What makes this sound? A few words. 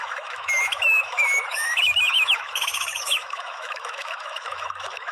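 thrush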